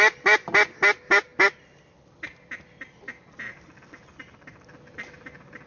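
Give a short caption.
Rapid, continuous duck quacking.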